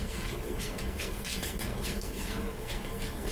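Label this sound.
knitting needles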